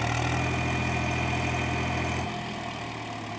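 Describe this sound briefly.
Swaraj 834 XM tractor's three-cylinder diesel engine working hard under load, revving up in four spells and dropping back between them. It is straining to pull a fully loaded sand trolley through deep sand.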